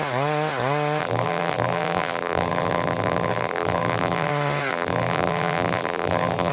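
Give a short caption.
Stihl MS382 two-stroke chainsaw ripping a log lengthwise.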